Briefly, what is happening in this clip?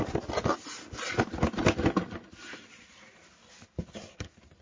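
Cardboard shipping box being handled and worked open, its contents stuck inside.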